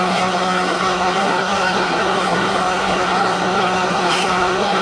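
A heavy vehicle engine idling steadily, with a constant low hum under an even noise.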